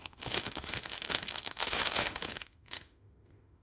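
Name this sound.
packaging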